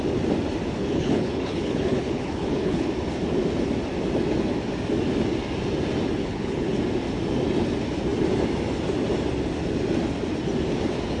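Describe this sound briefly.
Grain hopper wagons of a freight train rolling past, a steady rumble of steel wheels on the rails.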